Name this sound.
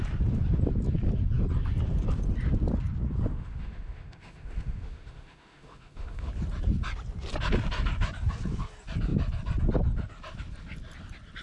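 dog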